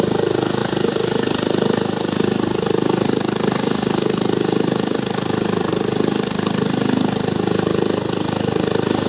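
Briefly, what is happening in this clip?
Airbus H145 helicopter running on the ground with its turbine engines and rotor turning: a loud, steady hum with a rapid chop from the blades.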